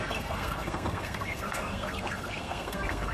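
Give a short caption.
Flock of young quail chirping softly, with a few short sharp clicks scattered through.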